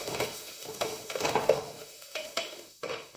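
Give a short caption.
Wooden spatula stirring chopped onions and chillies frying in hot coconut oil in a steel pot.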